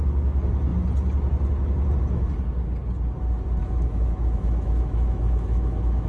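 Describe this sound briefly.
Steady road and engine noise inside a car's cabin while driving at highway speed, a deep continuous rumble.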